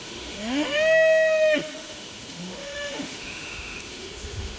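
A cow mooing twice: one long, loud moo that rises and then holds its pitch about a second in, then a shorter, quieter moo.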